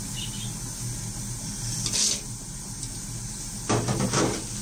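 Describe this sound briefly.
Whole spices (coriander seeds, bay leaves, cinnamon, cloves and cardamom) in hot oil in a large aluminium pot.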